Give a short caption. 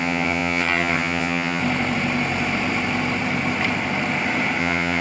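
JCB 3DX backhoe loader's diesel engine running steadily while the backhoe works.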